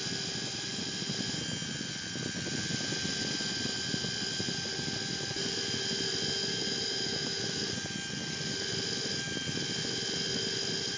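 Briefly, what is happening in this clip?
Electric drill spinning a fine wire wheel brush against a rusty steel hook wrench to scrub off the rust. A steady high whine from the drill runs with the scratching of the brush on the metal, which comes and goes as the wrench is pressed to the wheel.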